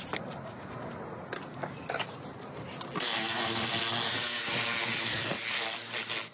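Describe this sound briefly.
A detailing brush scrubbing faintly on a truck's door panel.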